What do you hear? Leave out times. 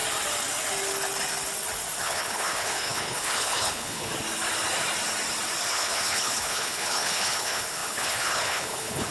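Automatic expansion bolt assembly machine running: a steady, dense metallic rattle of parts being shaken along its vibratory bowl feeders.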